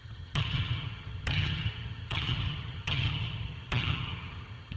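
Basketball dribbled on a hardwood court: five bounces a little under a second apart, each one echoing through a large empty hall.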